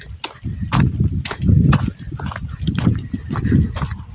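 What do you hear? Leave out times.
Footsteps on a dirt trail.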